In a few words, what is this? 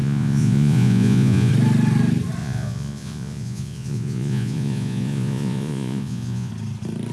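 motorcycle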